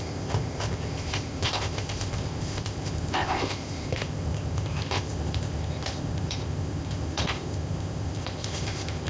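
Sparse light clicks and taps at uneven intervals over a steady low hum.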